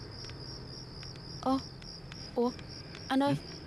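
Crickets chirping in a steady, high, pulsing trill, with three short vocal sounds cutting in over the second half.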